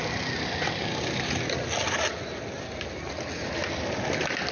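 Skateboard wheels rolling over rough pavement with a steady rumble, with several sharp clacks of the board striking the ground spread through it.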